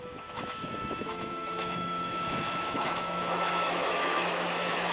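Kanto Railway KiHa 2200-series diesel railcar approaching and passing close by, its engine and wheels on the rails growing louder about two seconds in and running loudest as it goes past.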